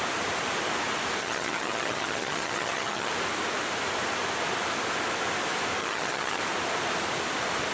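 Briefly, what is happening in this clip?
Waterfall pouring onto white water at its base: a steady, loud rush of falling water.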